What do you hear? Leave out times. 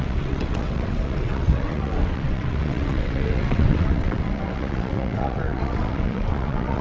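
Outdoor pedestrian-street ambience: a steady background of passers-by's voices.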